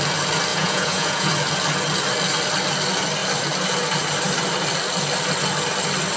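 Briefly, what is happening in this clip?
Coconut-coir spinning machine running steadily, its belt-driven spindles and pulleys turning as coir fibre is twisted into rope and wound onto a reel.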